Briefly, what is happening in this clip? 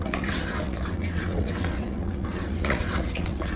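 A plastic spoon stirring rice in seasoned water in a metal pot: soft wet swishing with a few light clicks of the spoon against the pot, over a steady low hum.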